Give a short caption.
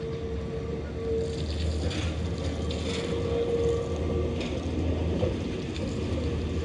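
A tramcar approaching close by on the rails, growing louder. Its running gear gives a low rumble and a steady hum, with scattered rattling clicks from the wheels and mechanism.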